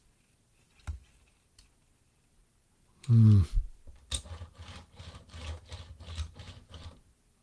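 Die-cast Hot Wheels funny car rolled back and forth on a hard table, its small plastic wheels rumbling with a regular knock about three times a second; one of its wheels is out of round. Shortly before the rolling there is a brief, loud sound that falls in pitch.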